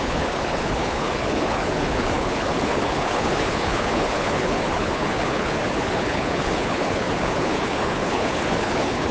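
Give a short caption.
Rough storm surf breaking and washing in around the wooden pilings of an ocean pier: a steady, unbroken rushing of water with no single wave crash standing out.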